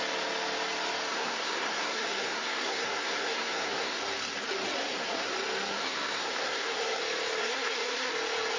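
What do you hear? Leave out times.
Black+Decker electric jigsaw running under load, sawing a straight line through plywood with a wood-cutting blade.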